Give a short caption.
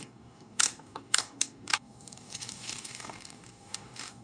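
Slime being poked, pressed and stretched by hand: a long run of sharp pops and clicks as fingers push into a clear glittery slime.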